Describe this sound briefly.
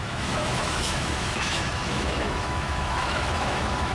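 Covered sliding-wall freight wagons rolling past at close range: a steady rumble of wheels on rail, with many short clicks and knocks as the wheels run over rail joints, and a faint high whine that comes and goes.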